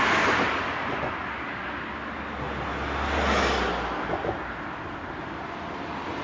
cars(each crossing a metal cover on the way) and a tram passing by in opposite direction; micro held low, at ground level